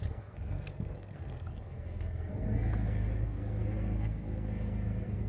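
An engine running at a steady speed, its low hum swelling louder about two and a half seconds in and then holding steady.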